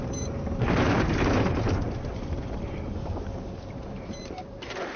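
Road and engine noise inside a police cruiser as it slows on the shoulder, a steady low rumble that grows quieter as the car nearly stops. A brief rush of noise comes about a second in.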